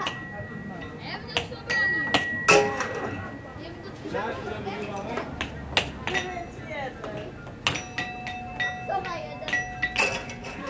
Łeba, Polen - Łeba - playing 'Speed-Hockey' on a rainy day
Łeba - playing 'Speed-Hockey' on a rainy day. [I used Olympus LS-11 for recording]